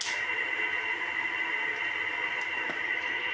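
Steady hiss from the stovetop as tomato gravy with freshly poured soy sauce cooks in a frying pan and is stirred with a silicone spatula, with a sharp knock just after the start and a few light ticks near the end.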